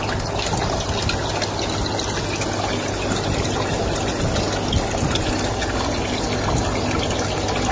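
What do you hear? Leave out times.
Water running and trickling steadily, splashing into shallow water in a plastic basket.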